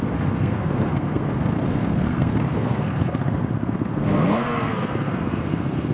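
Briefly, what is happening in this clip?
Trials motorcycle engine running at low revs as the bike picks its way over the section.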